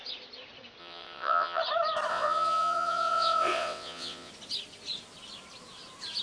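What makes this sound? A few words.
rooster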